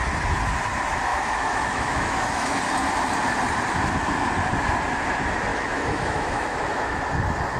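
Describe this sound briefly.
Renfe freight train with an electric locomotive passing close by. Its wheels roll over the rails with a steady ringing tone.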